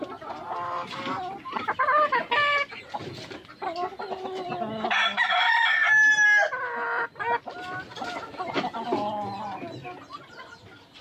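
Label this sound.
rooster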